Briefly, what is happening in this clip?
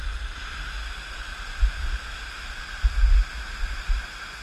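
Water spilling down a stepped dam spillway, a steady rushing.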